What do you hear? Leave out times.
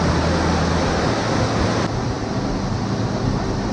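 Steady rushing of a waterfall plunging into its pool, in full flow with spring snowmelt and rain.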